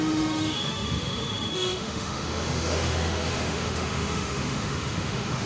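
Road traffic heard from a moving motor scooter: wind rushing over the microphone and engine and tyre rumble, with a brief high tone about half a second in.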